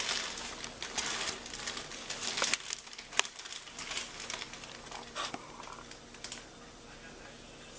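A plastic zip-top bag crinkling as it is handled and pulled open, with a few sharp clicks, then softer rustling as the bag goes quiet about halfway through.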